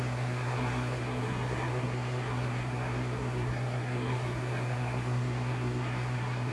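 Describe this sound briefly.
Steady low drone of an engine or motor running at constant speed, unchanging throughout.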